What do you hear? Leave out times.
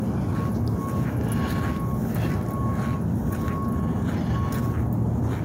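Outdoor background noise, a steady low rumble, with faint footsteps through dry fallen leaves and grass.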